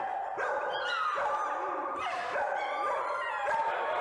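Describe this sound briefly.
Several dogs howling and yipping together.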